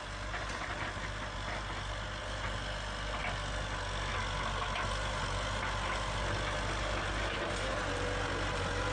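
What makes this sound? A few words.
tractor engine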